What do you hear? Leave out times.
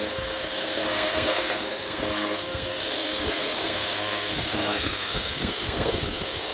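Kärcher pressure washer blasting a high-pressure water jet against a concrete wall: a steady hiss from the jet over a constant hum.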